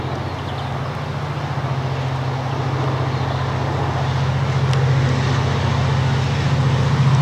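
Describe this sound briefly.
KiwiRail DFT-class diesel-electric locomotive.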